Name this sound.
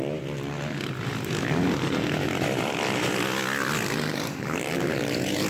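motorcycle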